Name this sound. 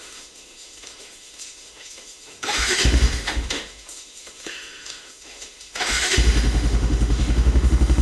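motorcycle engine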